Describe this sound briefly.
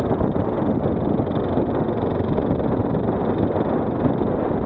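Stels 800D quad bike engine running steadily under way, under a thick rush of wind and terrain noise.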